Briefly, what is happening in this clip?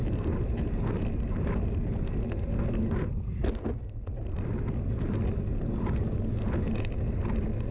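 Specialized Enduro Comp mountain bike descending a dirt trail at speed: loud, steady wind noise on the microphone over the tyres on dirt, with frequent clicks and rattles from the bike.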